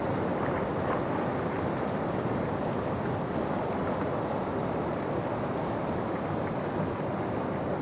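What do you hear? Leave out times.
Steady hiss of sea surf and washing water at the shore, with a few faint clicks.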